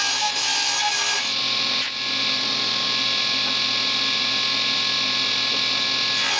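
A stationary woodworking machine running with a steady whine as a long board is fed through it. A hissing cutting noise comes in about one and a half seconds in and falls away near the end.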